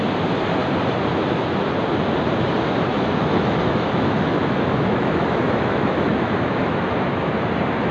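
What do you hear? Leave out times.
Steady rush of surf breaking and washing up a sandy beach.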